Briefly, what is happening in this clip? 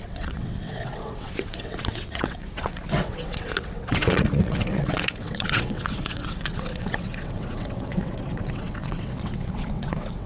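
Australian Kelpie chewing and tearing at a raw turkey back, wet mouth sounds broken by scattered sharp crunches of bone and cartilage.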